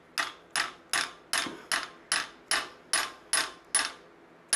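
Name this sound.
hammer and chisel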